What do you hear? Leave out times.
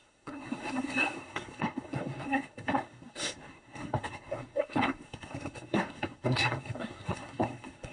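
Wooden slats and dowels of a clothes drying rack knocking and clacking together in irregular taps, with wood rubbing on wood as the slats are fed onto the dowels and slid up.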